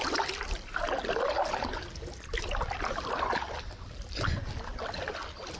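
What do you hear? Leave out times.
Kayak paddle strokes: a double-bladed paddle dipping and pulling through calm water, each stroke a swish with dripping water.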